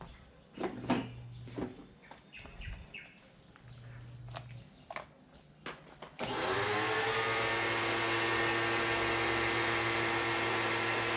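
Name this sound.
pressure washer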